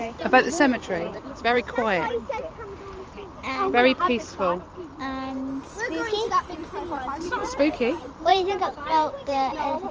Efford Walk Two: Elephants graveyard is spooky - Elephants graveyard is spooky
UK, 24 September 2010, 16:56